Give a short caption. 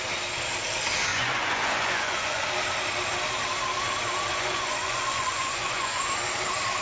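Chevrolet 454 big-block V8 running at a steady idle, with three short throttle blips where the revs rise and fall back.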